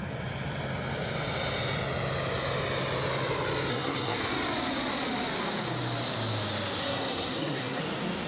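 Airbus A400M's four TP400 turboprop engines and eight-bladed propellers in a low flyby: a loud, steady drone with a low propeller hum that drops in pitch about six seconds in as the aircraft passes overhead.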